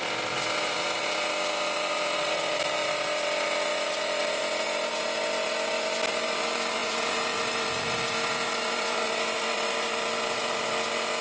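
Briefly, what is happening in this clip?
A machine running steadily: a constant mechanical hum with several fixed whining tones that does not change.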